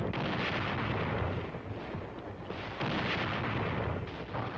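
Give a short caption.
Field artillery firing and shells bursting.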